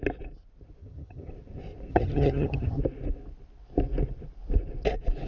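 Handling noise from a backpack-mounted camera as the pack is jostled and moved: irregular knocks, scrapes and fabric rustling, with wind buffeting the microphone underneath.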